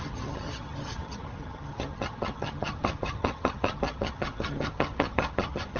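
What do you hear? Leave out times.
Dry pastel stick scratching quick short strokes on paper, hatching little marks.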